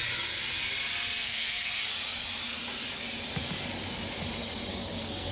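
Power tool cutting a hole into a stainless-steel muffler, a steady high rushing noise.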